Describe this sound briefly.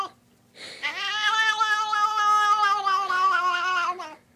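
A domestic cat making long, drawn-out weird meows.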